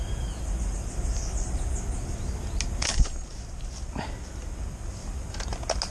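Outdoor riverside ambience: a steady high insect drone, a short rising-and-falling call near the start, and several sharp clicks and knocks, the loudest about two and a half seconds in and a quick cluster near the end.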